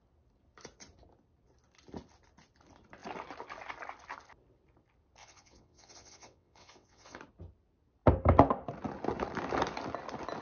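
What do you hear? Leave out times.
Knife cutting an apple on a wooden cutting board: scattered knocks of the blade meeting the board.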